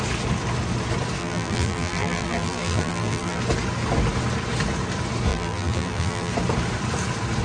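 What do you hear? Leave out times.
Fried rice with egg sizzling in a pan and being stirred with a spatula, with scattered small scrapes and taps, over a steady low hum.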